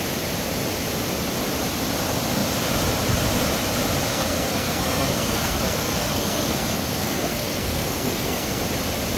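Rain-swollen river running fast: a steady, even rush of water with no pauses.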